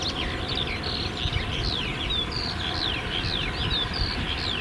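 Several songbirds singing at once: many short high chirps and falling whistles overlapping one another, over a faint steady background hiss.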